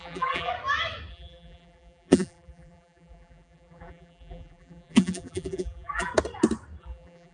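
Keystrokes on a computer keyboard: a single sharp click about two seconds in, then a quick run of keystrokes over the next couple of seconds. Brief bits of voice come near the start and near the end.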